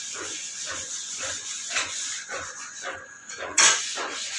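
Hand sanding on the Mahindra Bolero's steel body panels: sandpaper rubbing in even strokes, about three a second, to smooth the white base coat for the final touch-up before paint. A short, louder scrape comes about four seconds in.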